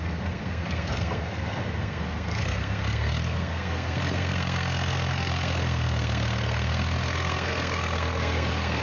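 Diesel engines running steadily: a Powertrac 439 tractor idling close by, with a CAT excavator working as it loads the tractor's trolley. The engine note grows louder and steadier about two and a half seconds in.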